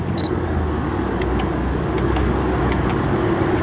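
A Canon PowerShot SX40 HS gives a short high beep about half a second in, then a few faint shutter clicks as it takes a three-shot auto exposure bracketing burst. A steady low rumble runs underneath.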